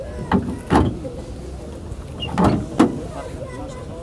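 Four short knocks or thuds over a steady low background rumble. Two come close together within the first second, two more come near the end, and the last is the sharpest and loudest. Faint voices can be heard between them.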